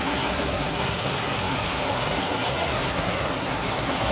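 Steady low vehicle rumble with a hiss over it, no clear revving or gear changes.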